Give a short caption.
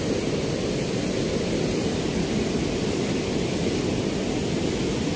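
Steady rushing of water churning out below a river weir's sluice gates, an even noise with no breaks.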